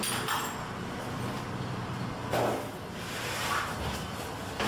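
Metal grille gate and its lock clinking and knocking a few times, over a steady low background noise.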